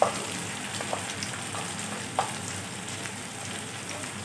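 Onion-tomato masala frying in oil in an iron kadhai, a steady sizzle with a few short sharp clicks.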